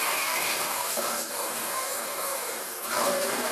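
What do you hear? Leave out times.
Pressure washer jet spraying water over the bare, rusted steel body shell of a 1965 VW Beetle.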